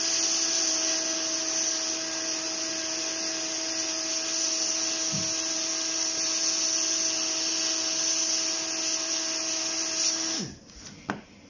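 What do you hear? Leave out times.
A small electric blower motor runs with a steady whine over a loud airy hiss.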